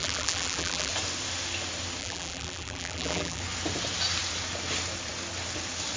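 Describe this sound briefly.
Imin noodles, sliced sausage and chillies sizzling in hot oil in a wok while a spatula stirs and tosses them, with a few sharp knocks of the spatula against the wok.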